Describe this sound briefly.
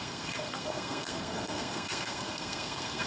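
Crab shells clacking against each other and the aluminium pot as the crabs are handled. There are a few sharp clicks.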